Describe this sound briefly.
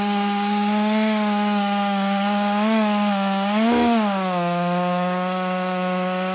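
Top-handle chainsaw cutting through a large log at full speed, its pitch sagging under load in the cut. The trigger is let off and squeezed again several times, so the saw's speed drops away and climbs back.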